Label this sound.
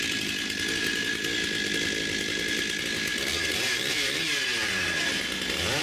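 chainsaw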